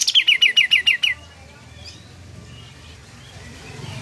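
Kapas tembak bulbul singing a rapid burst of about eight sharp falling notes in a little over a second, loudest at the start.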